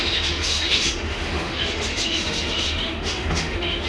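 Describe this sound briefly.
A cage of finches, Gouldian finches among them, chirping and twittering without a break. Now and then there is a brief flutter of wings.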